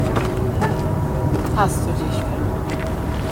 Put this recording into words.
Glockenläuten; Schritte im Kies; Vogelstimmen.